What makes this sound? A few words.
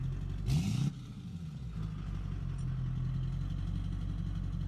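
diesel truck engine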